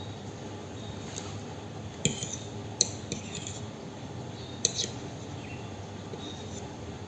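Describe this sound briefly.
Metal spoon and fork clinking and scraping against a plate while eating.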